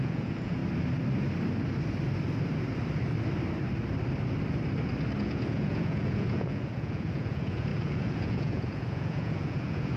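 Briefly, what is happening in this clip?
Motorcycle riding along: a steady low engine drone under an even rush of noise.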